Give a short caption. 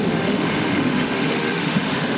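Trenitalia regional passenger train of coaches rolling past on the rails.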